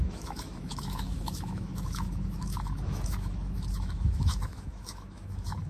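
Pot-bellied pig chewing and smacking while eating, a run of short wet crunches and clicks, with low wind rumble on the microphone; it cuts off abruptly near the end.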